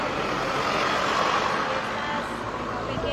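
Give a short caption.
A road vehicle passing by.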